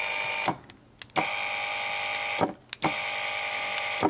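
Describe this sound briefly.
Firgelli classic linear actuators' electric motors whining as they extend and retract under remote control. They run in four stretches, cutting off in short silences each time a button is released, which shows the remote working in momentary mode. The last stretch runs at a different pitch.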